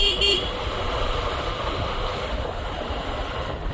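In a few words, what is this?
vehicle horn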